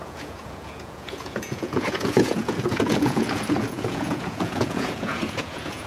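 Puppies' paws and claws scampering and pattering on wooden deck boards as they play, a quick run of clicks and knocks that starts about one and a half seconds in and eases off near the end.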